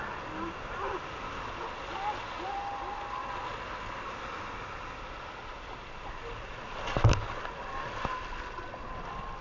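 Ocean surf breaking and washing around people wading in the shallows, a steady rushing of water with faint voices. About three quarters of the way through the surf gets louder and a single sharp, loud splash close to the microphone stands out as the loudest sound.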